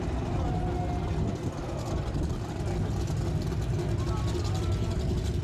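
Vintage muscle car's engine idling loudly and steadily at the drag strip start line, staged and waiting for the launch.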